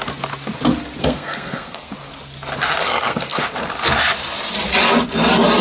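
Frost being scraped and rubbed off a car's frozen rear window in repeated rough strokes, heard from inside the car, after two sharp knocks about a second in.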